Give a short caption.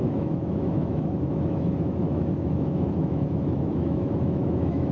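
Airbus A321 cabin noise while climbing out after takeoff: the steady rush of the jet engines and airflow, heavy in the low end, with a faint steady tone running through it.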